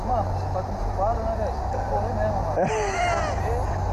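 Indistinct voices talking over a steady low rumble, with one brief louder voice about three seconds in.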